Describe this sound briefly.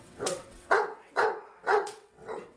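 Dog barking repeatedly.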